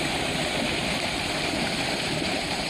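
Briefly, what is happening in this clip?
Fast-flowing water rushing steadily down a concrete-lined canal, churning white over the outflow.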